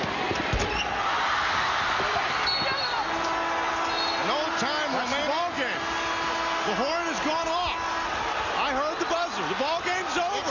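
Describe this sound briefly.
Arena crowd noise with a basketball dribbled on a hardwood floor and sneakers squeaking.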